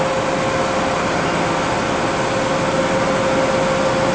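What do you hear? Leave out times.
Makino a51nx horizontal machining center running.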